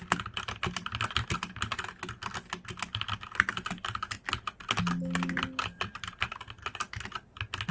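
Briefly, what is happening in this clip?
HyperX Alloy Origins 65 mechanical keyboard being typed on fast: a dense, steady clatter of key clicks.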